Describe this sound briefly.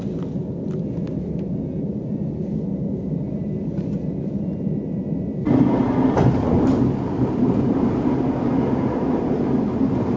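A passenger train heard from inside the carriage while it runs.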